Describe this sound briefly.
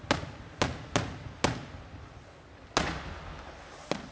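Daytime aerial firework shells bursting overhead in a run of sharp bangs.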